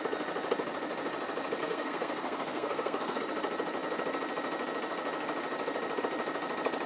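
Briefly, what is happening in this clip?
Helicopter heard from inside the cabin: a rapid, even chop of the rotor blades over a steady whine.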